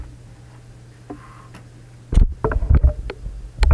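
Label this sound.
case fan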